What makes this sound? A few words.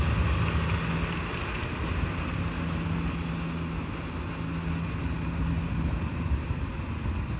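tractor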